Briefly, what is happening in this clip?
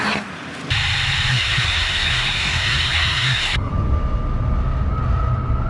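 Hyundai Avante AD Sport's engine heard from inside the cabin.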